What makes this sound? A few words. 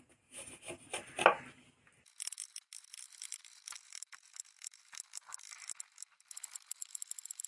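knife on bamboo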